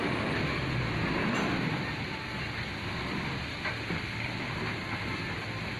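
JCB backhoe loader's diesel engine running steadily, easing a little about one and a half seconds in.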